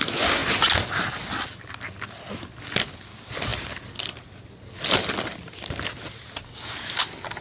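Crinkling and rustling of a clear plastic accessory bag being handled and opened, in short bursts, with a few sharp clicks between them and a double click near the end, the loudest sound.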